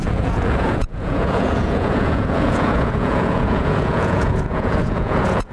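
Steady, loud outdoor airport rumble: jet engine noise from the Boeing 787 rolling on the runway, mixed with wind on the microphone. The sound drops out briefly twice, about a second in and again near the end.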